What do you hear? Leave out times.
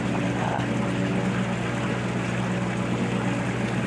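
Water poured from a plastic jerry can onto a freshly laid Aquaphalt pothole patch, wetting the water-activated cold-patch mix so that it hardens. It sounds under a steady low mechanical hum.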